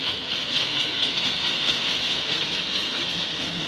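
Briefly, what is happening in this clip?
Model railway diesel locomotive, a Class 42/43 Warship model, running on the layout with a train of box vans: a steady, even whirr of the motor and wheels on the rails.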